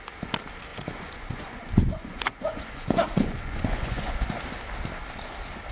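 A ridden horse's hooves thudding on a sand arena in a steady run of beats, getting louder from about two seconds in as it comes close.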